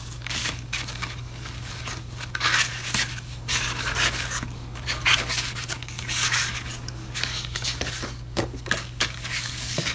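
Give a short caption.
Stiff card stock being handled, folded and pressed.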